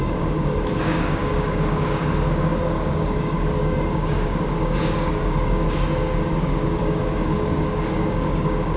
Schloßberg, Graz, Austria - elevator at work
ambience within Schlossberg hill, at the elevator station
(PCM D-50, DPA4060)